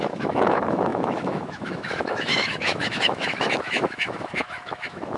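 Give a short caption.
A flock of black-headed gulls calls harshly over the water as they mob for food, a dense din of overlapping cries.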